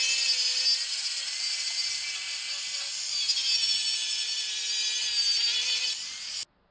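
Angle grinder with a flap disc grinding surface rust off the steel sliding-door runner and step of a VW T4 van, taking it back to bare metal: a steady high whine with grinding hiss that stops abruptly near the end.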